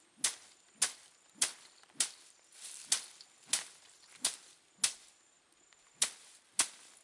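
Heap of dried stalks on a woven plastic tarp being beaten with a thin stick to thresh out the seed: sharp whipping cracks at a little under two a second, with a brief pause about five seconds in.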